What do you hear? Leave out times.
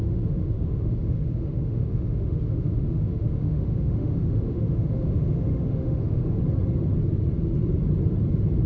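Steady low rumble of engine and airflow heard inside the cabin of a Boeing 777-300ER with GE90-115B engines, on descent.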